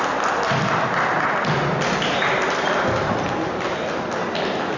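A celluloid-type table tennis ball struck by paddles and bouncing on the table: a few sharp, irregularly spaced clicks over the steady murmur of a busy sports hall.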